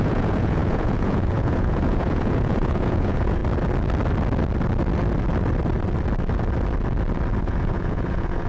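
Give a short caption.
Electric motor and propeller of a small FPV RC plane, heard loud and distorted through the onboard audio, with wind rushing past.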